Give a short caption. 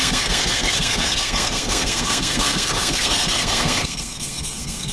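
A Munetsugu yanagiba kitchen knife blade being stroked back and forth on a wet whetstone: a steady scratchy rubbing with a few short pauses, louder in the first part and softer later on.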